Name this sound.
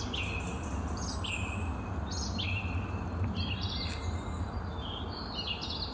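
bird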